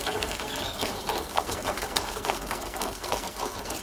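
Heavy rain falling steadily, a dense patter of drops splashing and bouncing off hard surfaces.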